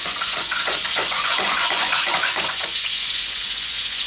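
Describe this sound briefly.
Green bullet chillies sizzling steadily as they fry in oil in a stainless steel pan, with a spoon stirring and knocking against the pan.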